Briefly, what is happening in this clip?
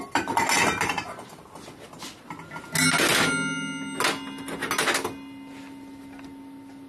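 Metal bicycle hub parts clattering.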